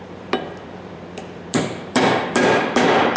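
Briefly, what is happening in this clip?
A small hammer tapping a wooden shim into the eye of a brass sledgehammer head to set the handle.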